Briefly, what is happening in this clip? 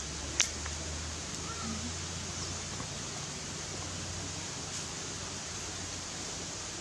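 Wood fire burning under a flat stone cooking slab.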